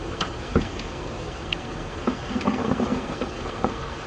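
Distant aerial fireworks: scattered faint pops and crackles over a steady background hiss, coming more thickly in the second half.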